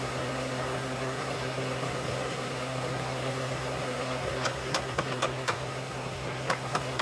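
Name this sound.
chipping hammer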